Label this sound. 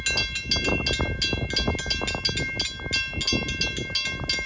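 crossing bell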